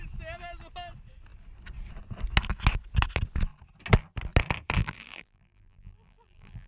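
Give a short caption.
Indistinct voices.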